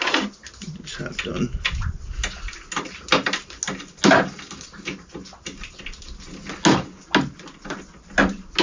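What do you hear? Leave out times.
Small metal hardware clinking and clicking as washers and bolts are handled and fitted to a chainsaw holder's mounting brackets on a snowmobile.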